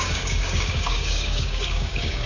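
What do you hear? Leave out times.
Water being poured into the rear chamber of a Fluval EVO 13.5 glass aquarium, splashing and trickling steadily, over a low steady hum.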